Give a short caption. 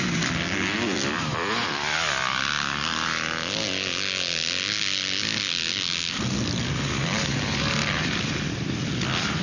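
Motocross bikes, among them a 2022 Kawasaki KX450 four-stroke single, revving hard and backing off as they ride the track, the engine pitch climbing and dropping again and again.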